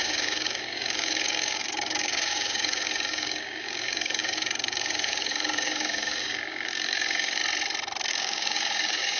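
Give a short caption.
A few light clicks and knocks as the walnut plate is fitted to the metal lathe chuck.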